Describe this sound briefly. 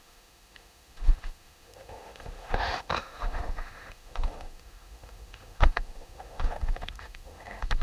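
Underwater sound of the camera rig moving along a mussel-covered bottom: irregular low knocks and thumps with scrapes and short rushes of water noise.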